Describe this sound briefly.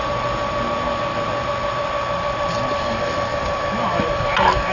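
Small electric brewing pump running steadily, circulating wort through a plate chiller, with a constant motor hum.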